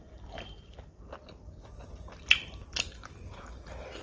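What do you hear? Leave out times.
Close-miked eating by hand of rice with chicken curry: bites and wet chewing in a steady run of soft clicks and smacks.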